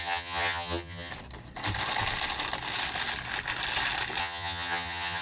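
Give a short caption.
Trading-card packs being torn open, with foil wrappers crinkling and cards handled.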